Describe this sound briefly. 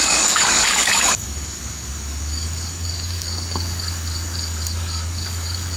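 Hands splashing and scooping in a shallow stream, with water trickling and many small splashes, over the steady pulsing chirr of insects.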